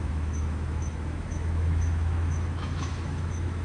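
Insect chirping, short high pips repeating evenly about twice a second, over a low steady rumble.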